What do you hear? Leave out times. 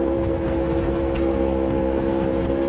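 Aprilia Tuono V4 motorcycle engine running hard on track, heard close up from the bike with wind noise.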